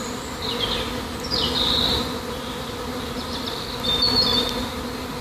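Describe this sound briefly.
Swarm of honey bees flying, a steady many-winged hum.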